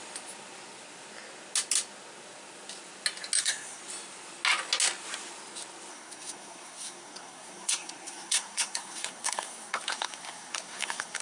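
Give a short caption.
Irregular small metallic clicks and clinks from hands adjusting parts on a homemade record lathe's metal frame and cutting arm.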